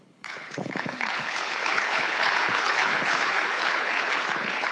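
Audience applauding. The applause starts about half a second in and fades near the end.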